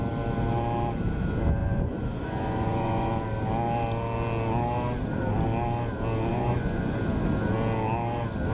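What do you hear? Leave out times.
49cc two-stroke mini cross bike engine running under way.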